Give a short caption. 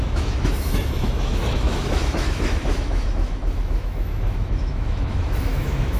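BNSF freight train rolling past: a steady rumble and clatter of the cars on the rails.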